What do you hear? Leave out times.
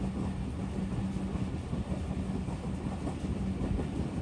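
Passenger train running along the track: a steady rumble of wheels on rail, with a steady low hum underneath.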